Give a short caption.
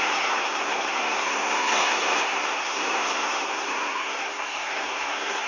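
Rough surf breaking and washing up a sandy beach.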